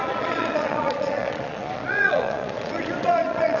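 Men's voices talking, with no other clear sound standing out.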